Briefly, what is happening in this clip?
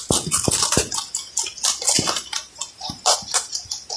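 Several rabbits crunching and chewing raw celery and cucumber, giving faint, quick crisp clicks that come in clusters.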